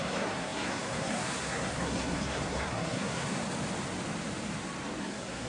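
Steady rushing and splashing of water as a side-launched ship's hull hits a canal and throws up a large wave that surges over the bank.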